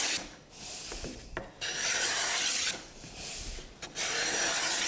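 Japanese block plane shaving the edge of a plywood panel to bevel it, about five strokes of a second or so each.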